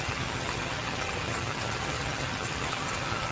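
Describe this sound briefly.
City traffic on a snow-covered street: a steady low hum of engines under a constant hiss, like tyres running through wet snow and slush.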